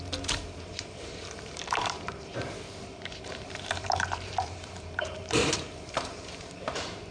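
Scattered soft clicks and small wet squelches as fingers work through crumbled, soaked shapes in a metal bowl of water, with bubbles popping on the surface.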